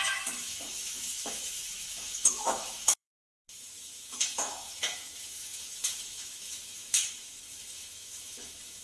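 Curry leaves and onion frying in hot oil in a metal kadhai: a steady sizzle, with a steel ladle stirring and knocking against the pan several times. The sound drops out for about half a second around three seconds in.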